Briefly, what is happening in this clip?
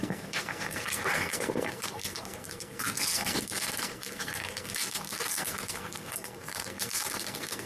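Foil booster pack wrapper crinkling and tearing in the hands as it is opened. Irregular crackles run throughout.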